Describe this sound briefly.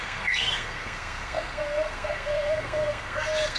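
Several birds in an aviary chirping and calling.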